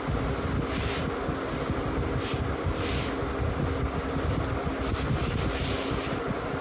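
Whiteboard being wiped clean by hand: several short, airy swishes of the rubbing strokes over a steady fan hum.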